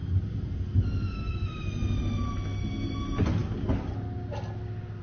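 A hydraulic lift being lowered with its release lever: a squeal that falls slightly in pitch for about two and a half seconds, then a few clunks, over a steady low rumble.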